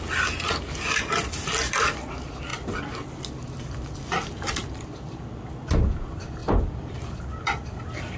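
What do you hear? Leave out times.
Fillet knife cutting through a walleye on a plastic cutting board.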